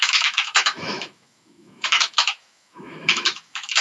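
Typing on a computer keyboard: quick keystrokes in three short runs with brief pauses between them.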